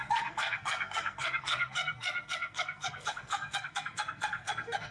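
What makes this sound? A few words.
laughter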